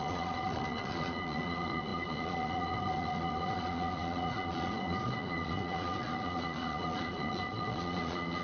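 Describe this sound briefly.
Diesel-hauled freight train of flat wagons loaded with rails passing over a level crossing, its wheels and wagons making a steady running noise. Several steady high-pitched ringing tones sound over it throughout.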